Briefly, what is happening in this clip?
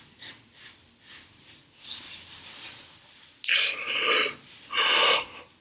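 A person breathing close to the microphone in a small room.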